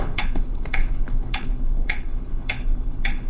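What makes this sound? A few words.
wall clock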